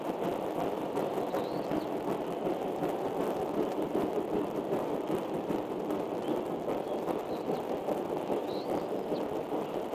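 Steady rushing background noise, with a few faint, short high chirps from bald eagle nestlings begging as they are fed.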